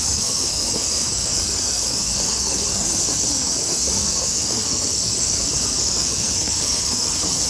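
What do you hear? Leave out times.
Cicadas droning in the trees, a steady high-pitched hiss with no breaks.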